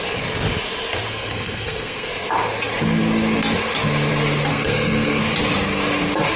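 Freshly added chopped tomatoes frying in oil with onions and ginger-garlic paste in a metal pot, sizzling steadily. A slotted steel spatula stirs them, scraping and clicking against the pot about once a second from about two and a half seconds in.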